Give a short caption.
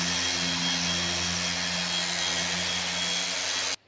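Small cordless rotary polisher running against gloss-black exhaust trim.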